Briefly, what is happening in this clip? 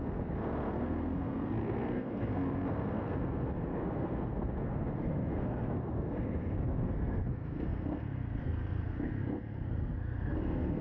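Honda CRF250L's single-cylinder four-stroke engine running while the bike is ridden, its revs repeatedly rising and falling with the throttle, heard from the rider's helmet.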